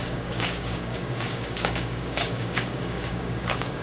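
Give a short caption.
Plastic bubble-wrap packaging crinkling and crackling under hands while a box cutter slices through the parcel's packing tape: irregular sharp crackles.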